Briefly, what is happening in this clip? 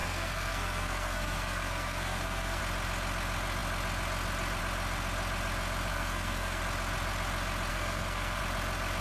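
New Holland TS6.125 tractor's diesel engine running steadily.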